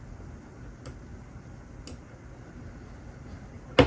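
Clicks from operating a laptop's pointer: light single clicks about a second apart, then a much louder, sharper click near the end.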